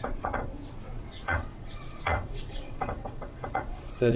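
Dry lasagne sheet being snapped to size by hand: a series of sharp cracks and clicks, the loudest two about a second apart in the middle.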